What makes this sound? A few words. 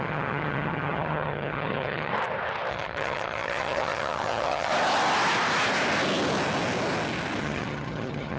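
jet engine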